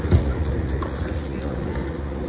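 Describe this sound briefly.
Wrestling shoes scuffing and squeaking on the mat as two wrestlers hand-fight on their feet.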